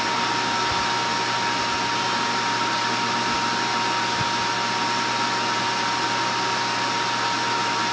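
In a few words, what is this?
background hiss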